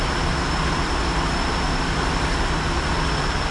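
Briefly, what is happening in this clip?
Fire truck engine running steadily.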